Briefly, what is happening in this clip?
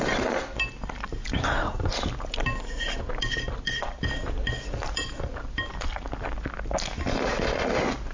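Close-miked eating of spicy instant noodles and boiled eggs: chewing and biting.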